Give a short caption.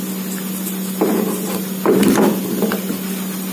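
Hard plastic parts of a take-apart toy construction truck clicking, knocking and scraping as they are handled, pulled apart and fitted together.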